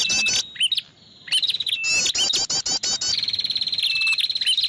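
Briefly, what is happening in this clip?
Looped lure-call recording of the red-headed prenjak, a tailorbird, in a loud, noisy calling bout.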